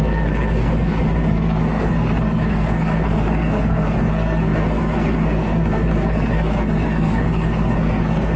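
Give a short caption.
Generac 27 kVA generator's engine running steadily at a constant speed.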